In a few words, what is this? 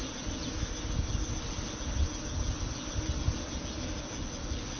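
wind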